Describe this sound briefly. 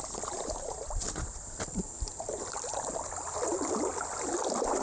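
Shallow river water sloshing and splashing unevenly, with several sharp knocks along the way.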